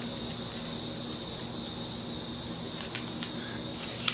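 Steady, even high-pitched hiss of background noise with a faint low hum under it, and a few faint small clicks near the end.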